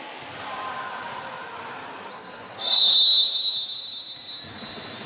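Referee's whistle blown once in a long, steady, high blast about two and a half seconds in, fading out over the next second or so: in volleyball, the signal that authorises the serve.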